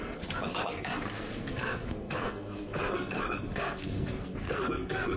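A man gasping and grunting in short, harsh bursts, over scuffs and knocks from a handheld camera being jostled as he moves fast.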